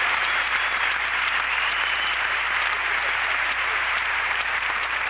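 Audience applauding: dense, steady clapping from a large arena crowd, over a steady low hum.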